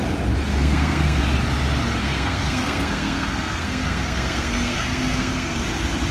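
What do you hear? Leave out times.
Recycling garbage truck's engine running as the truck approaches along the street.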